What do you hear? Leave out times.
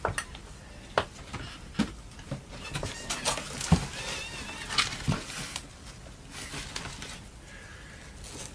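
A cardboard shipping box being opened and unpacked by hand: tape cut, flaps pulled back and fur packed inside shifted about.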